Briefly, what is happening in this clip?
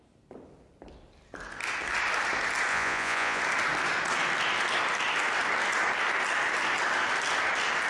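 Audience applauding: a few scattered claps.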